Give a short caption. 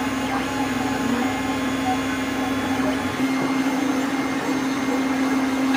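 A LulzBot 3D printer running a print.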